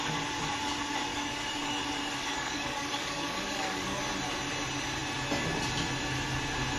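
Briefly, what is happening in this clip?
Electric juice blender running steadily while blending fruit into juice.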